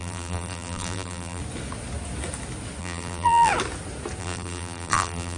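A young monkey gives one short squeal that falls in pitch, about three and a half seconds in, during a tussle with another monkey over a banana. A couple of light knocks follow near the end.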